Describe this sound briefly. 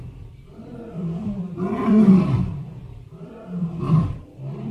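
Lion roaring and growling in a series of separate calls.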